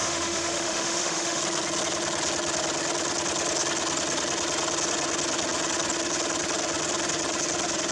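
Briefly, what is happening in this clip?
Engine running steadily, a constant hum held at one pitch over a fast, even ticking.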